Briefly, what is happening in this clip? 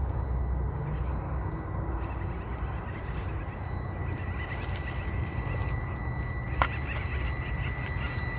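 1/18-scale RC crawler's small electric motor and gearbox whining steadily as it crawls over leaves and grass, with a low rumble underneath.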